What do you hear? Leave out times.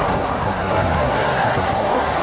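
Freight train of enclosed car-transporter wagons running through a station.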